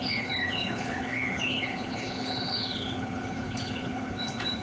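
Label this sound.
bird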